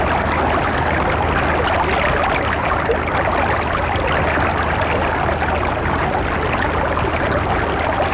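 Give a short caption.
Steady rushing of running water, an even, unbroken wash of noise, over a low constant hum.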